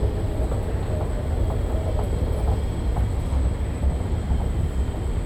Fengyuan Station, Fengyuan District - At the station platform
At the station platform, Escalator, Station Message Broadcast, The train arrives